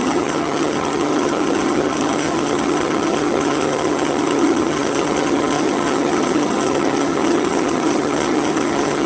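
Saucepan of water heating on an induction cooktop at just under 80 °C, short of the boil: a steady rumble and hiss of bubbles forming and collapsing on the pan's base, over a faint steady hum.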